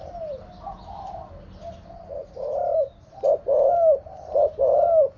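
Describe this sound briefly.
Spotted dove cooing.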